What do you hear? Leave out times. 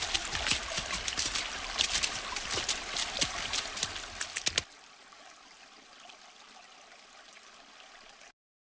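Water splashing and gurgling, full of small crackling drips and splashes.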